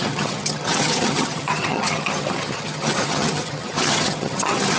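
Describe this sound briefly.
Donuts deep-frying in a wide aluminium pot of oil, a steady sizzle, with several sharp metallic knocks from a wire mesh strainer striking the pot as the fried donuts are scooped out.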